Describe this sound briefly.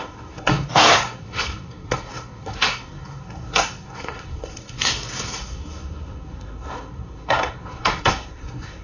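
Metal trading-card tin being unwrapped and opened by hand: scattered clicks, knocks and scrapes of the tin, its wrapping and its lid, in irregular bursts with short pauses between.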